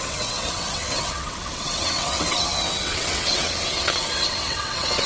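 MN99S 1/12 RC crawler's electric motor and drivetrain whining as it crawls through sand, the pitch wandering up and down with the throttle and dropping near the end.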